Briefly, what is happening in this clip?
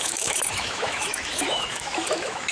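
Shallow trout stream trickling and burbling steadily.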